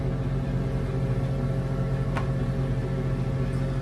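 Kitchen range hood fan humming steadily. A glass pot lid clinks onto a pan just after the start, and another light click comes about two seconds in.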